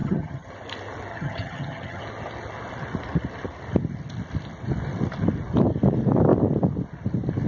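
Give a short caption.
Wind buffeting the microphone of a handheld camera on a moving bicycle: a gusty low rumble that rises and falls, with the bike's tyres rolling on asphalt beneath it.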